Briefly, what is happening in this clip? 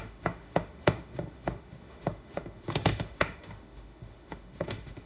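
Wooden spoon knocking against a metal saucepan while boiled potato chunks are mashed and broken up by hand.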